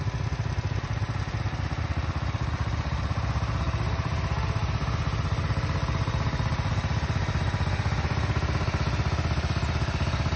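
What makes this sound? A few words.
lawn tractor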